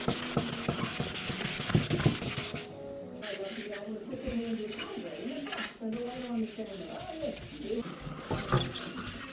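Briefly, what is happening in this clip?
Aluminium checker plate panel being sanded back by hand, scuffing the alloy before etch primer.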